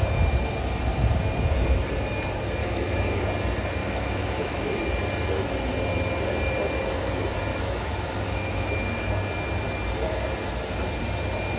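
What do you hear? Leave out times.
Robot vacuum cleaner running on a tile floor: a steady motor hum with a thin, constant high whine over a low rumble.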